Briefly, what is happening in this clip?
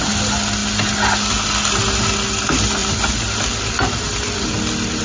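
Bean sprouts sizzling as they stir-fry in a wok, stirred and tossed with a wooden spatula.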